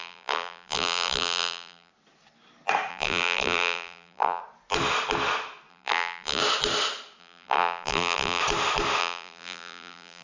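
Repeated sharp knocks in irregular groups of two to four, each with a short ring, as the front timing cover of a BMW N62 V8 is struck to seat it onto the engine. The cover is a tight fit and not yet fully on.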